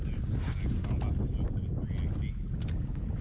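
Wind buffeting the microphone on open water, a steady low rumble, with a few faint clicks near the end.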